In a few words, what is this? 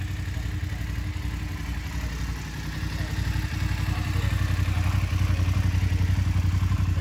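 motorcycle engine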